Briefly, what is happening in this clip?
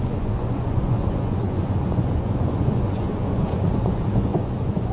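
Steady low rumble of wind buffeting the camera microphone, over the background noise of an outdoor show-jumping arena, with a faint voice now and then.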